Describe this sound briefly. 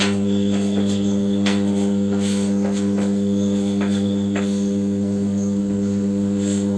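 A steady electrical mains hum, the loudest sound throughout, with faint scattered taps and scratches of chalk drawing on a blackboard.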